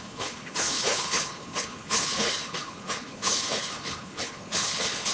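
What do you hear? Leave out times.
Narrow-gauge steam locomotive working a train.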